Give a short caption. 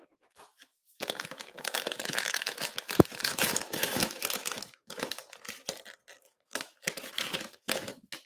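Cellophane wrapper of a cello pack of Illusions basketball cards torn open by hand.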